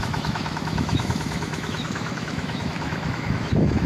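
Wind buffeting a phone's microphone: an uneven low rumble, with a louder gust near the end.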